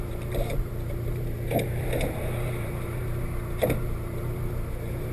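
Steady drone of a car's engine and road noise heard inside the cabin while driving, with a couple of faint clicks.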